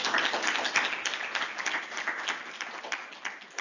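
Audience applauding, the clapping thinning out to a few scattered claps near the end.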